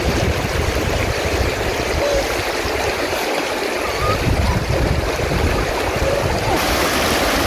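River water running steadily over rocks in a shallow, fast stream.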